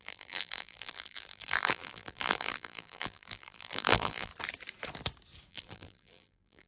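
Foil wrapper of a baseball card pack crinkling and tearing as it is ripped open by hand, loudest about four seconds in, then the stack of cards rustling as it is pulled out.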